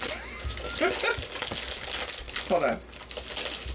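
Plastic blind-bag wrapper crinkling as it is pulled and torn open by hand, with short bits of talk.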